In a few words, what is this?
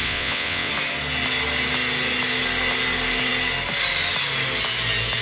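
angle grinder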